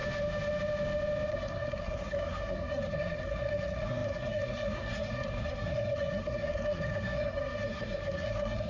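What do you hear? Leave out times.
Motors and propellers of a GepRC MOZ7 seven-inch long-range FPV quadcopter whining at a steady cruise throttle, one unchanging pitch, with wind rumble on the onboard camera's microphone.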